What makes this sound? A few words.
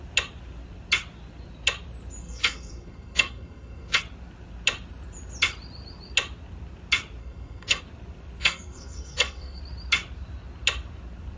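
metronome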